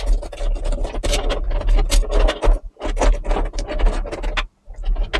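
Braided sleeved PC power cables being handled and stuffed into a tight space in a computer case: irregular scratching and rubbing of the sleeving, with two brief pauses.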